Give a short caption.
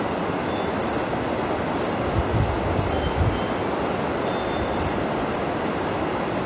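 Forest ambience: a steady even hiss.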